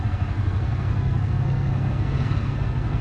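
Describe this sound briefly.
Honda CBR300R's single-cylinder engine running as the motorcycle is ridden, its pitch stepping up and down several times.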